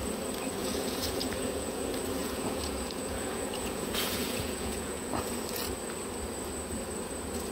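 Wild honeybees buzzing steadily around their open comb, disturbed as the comb is cut away from its branch, with a few faint clicks.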